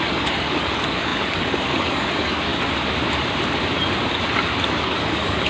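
Steady rushing background noise, with a few faint clicks of eating and a spoon in a bowl in the second half.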